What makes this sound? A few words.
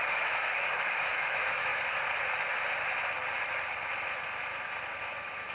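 mechanism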